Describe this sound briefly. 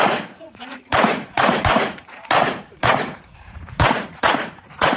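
A CZ 75 SP-01 pistol fired in a fast string of about a dozen echoing shots, some in quick pairs.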